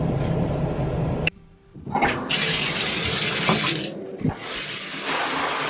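A steady low hum inside a car's cabin while someone drinks from a water bottle. About one and a half seconds in it cuts off, and shower water starts spraying into a tub as an even hiss. The hiss breaks briefly just before the halfway point, then runs on.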